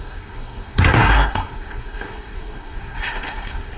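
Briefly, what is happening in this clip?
Handling noise from a disassembled LCD monitor's metal-backed panel being moved and set down on a table: a few soft scrapes and knocks.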